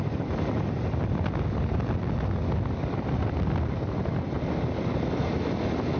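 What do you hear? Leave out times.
Motorbike engine running steadily at riding speed, with wind rushing over the microphone.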